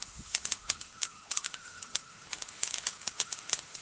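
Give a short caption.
Common loons wailing several times in long drawn-out calls, over a campfire crackling with frequent sharp pops.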